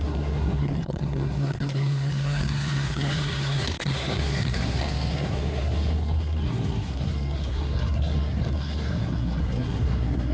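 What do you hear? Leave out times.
River shuttle boat's engine running with a steady low drone.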